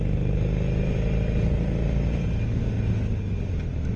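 Harley-Davidson Sportster 1200 air-cooled V-twin engine running under throttle while the motorcycle passes traffic, heard from the rider's seat with wind and road noise. The engine note drops about halfway through.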